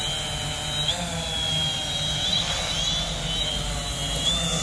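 Multirotor drone's propellers and motors running close by, a steady hum with a higher whine above it, their pitch shifting up and down several times as the drone manoeuvres.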